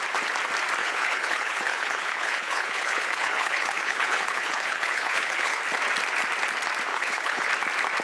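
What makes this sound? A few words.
applause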